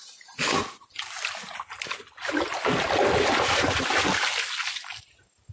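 A dog swimming in a small pond after jumping in: the water of its plunge settles at first, then a short splash about half a second in, and irregular sloshing and splashing as it paddles, which stops suddenly near the end.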